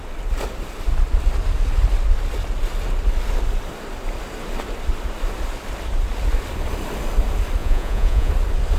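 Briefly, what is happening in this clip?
Choppy sea surf washing and breaking, with wind buffeting the microphone in gusts.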